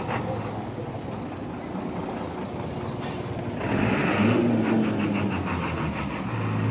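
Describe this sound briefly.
Hino AK1J bus's diesel engine running close by with a fast, even clatter over a steady low hum.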